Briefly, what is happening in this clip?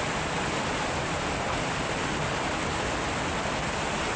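A river rushing steadily over rocks and small rapids: a constant, even rush of water.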